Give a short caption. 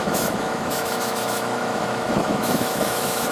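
Gravity-feed spray gun hissing as it sprays primer.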